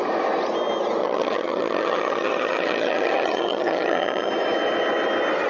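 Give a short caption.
Continuous whine from a radio-controlled scale wheel loader's electric motors and gearing as it drives and works its bucket, the pitch wavering up and down with the load.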